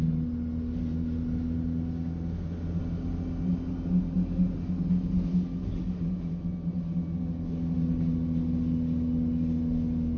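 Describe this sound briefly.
Engine cooling fan of an ADL Enviro 200 single-deck bus running with a steady hoover-like hum over the low rumble of its diesel engine, heard from inside the saloon.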